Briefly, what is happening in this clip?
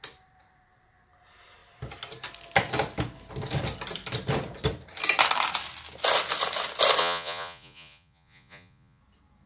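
Dillon RL550B progressive reloading press being cycled: intermittent metallic clacks from the press and brass .223 cases clinking as they are handled, with a couple of short pauses.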